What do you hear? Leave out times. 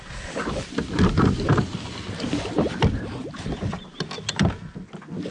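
Irregular knocks and clicks of handling aboard a small fishing boat, some ringing briefly.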